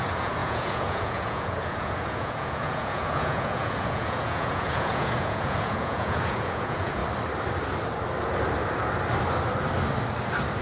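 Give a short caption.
Double-stack intermodal freight train's well cars rolling past at speed: a steady rumble of steel wheels on rail, with scattered wheel clicks.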